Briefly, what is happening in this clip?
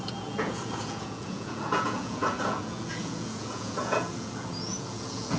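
A bowl of ramen being eaten with chopsticks and a spoon.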